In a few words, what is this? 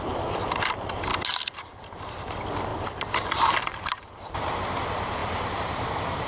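UTV engine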